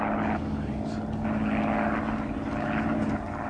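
Propeller aeroplane engine droning steadily as the plane flies.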